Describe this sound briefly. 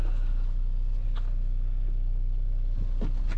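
Engine running with a steady low hum.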